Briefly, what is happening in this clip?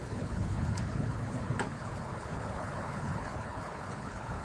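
Heavy thunderstorm downpour.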